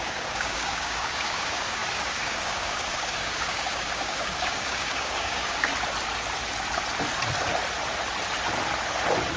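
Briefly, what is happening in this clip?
Water rushing and swirling into a large whirlpool vortex, a steady hiss.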